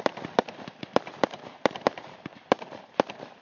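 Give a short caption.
Two WCKD consumer fireworks cakes, Energyzer and Megatron, firing side by side.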